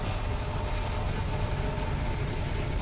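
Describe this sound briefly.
Steady loud rumble of a CSX freight train led by an SD70 diesel locomotive passing close by, with a mid-pitched hum that comes and goes over the first two-thirds.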